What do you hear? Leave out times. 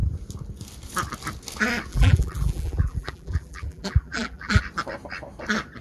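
Domestic ducks quacking in a string of short, separate calls while being hand-fed worms.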